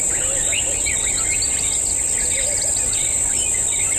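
Many small birds chirping in quick, scattered calls over a steady high-pitched insect trill: the natural chorus of open bush.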